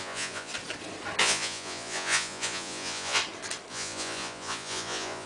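Hands folding a strip of puff pastry on baking paper: a run of soft rustles and crinkles from the paper and pastry, with a few sharper crinkles among them.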